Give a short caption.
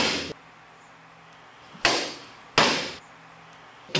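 Repeated mallet blows on the plunger of a Primatech H330 manual hardwood floor nailer, driving nails through the tongues of floorboards.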